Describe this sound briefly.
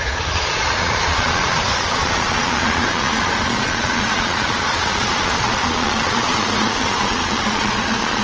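JR East E657 series electric multiple unit passing close by, its wheels running over the rails. The noise builds as it approaches, stays loud with a steady hum while the cars go by.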